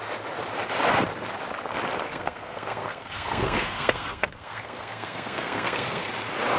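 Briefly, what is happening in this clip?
Sleeping bag and its nylon stuff sack rustling and crinkling as they are handled and packed.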